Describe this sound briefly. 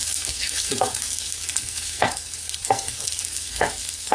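A chef's knife slicing through king oyster mushroom and bamboo shoot on a wooden cutting board.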